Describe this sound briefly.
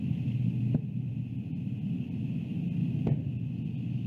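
Aerial fireworks shells bursting.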